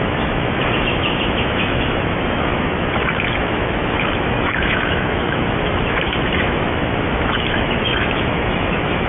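Sambar stag drinking from a muddy wallow, muzzle in the water: about five short splashy sounds, starting about a third of the way in, over the steady hiss of a trail camera's microphone.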